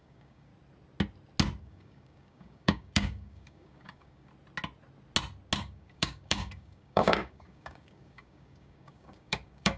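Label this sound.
clicks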